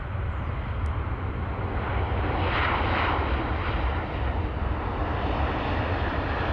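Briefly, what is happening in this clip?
Boeing 787-9 Dreamliner's jet engines on landing.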